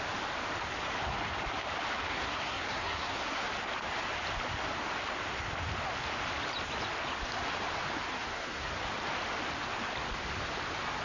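Steady rushing noise of lake water in the shallows, with a few short, high bird chirps.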